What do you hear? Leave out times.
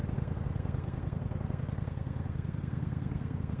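Cruiser motorcycle engine running at a steady idle, an even low note with no revving.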